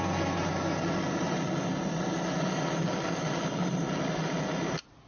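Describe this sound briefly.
Looftlighter electric charcoal lighter running, blowing hot air into lump charcoal as a steady hiss with a low hum.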